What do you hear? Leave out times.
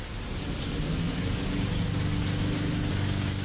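Outdoor ambience: a steady high-pitched insect drone.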